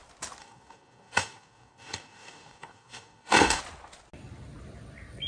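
A few scattered sharp snaps, the loudest about three seconds in. After that comes faint outdoor ambience with a brief chirp near the end.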